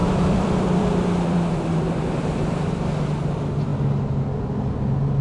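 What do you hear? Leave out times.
Boat engine running under way, with wind and water rushing past.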